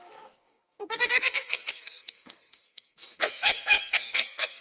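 High-pitched laughter in quick runs of short bursts, several a second. It begins about a second in, breaks off briefly past the middle, then returns louder.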